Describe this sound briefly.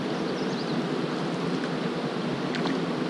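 Canoe being paddled on a river: a steady wash of moving water and paddle strokes.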